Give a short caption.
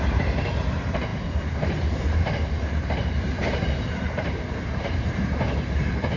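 Aurizon freight train's wagons passing at speed: a steady rumble with wheels clattering over the rail joints throughout.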